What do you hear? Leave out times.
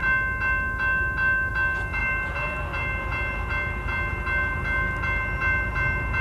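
Norfolk Southern freight locomotive's multi-chime air horn sounding one long unbroken blast as the train approaches.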